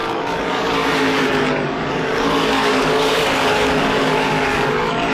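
Several race cars at full throttle on a short oval track, their engines running at high revs together. The sound swells to its loudest about three and a half seconds in as the cars pass close by.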